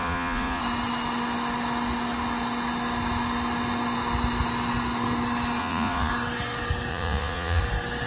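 Electric heat gun blowing steadily, warming the 3M adhesive tape on an LED light pod. Its hum changes slightly about two-thirds of the way through.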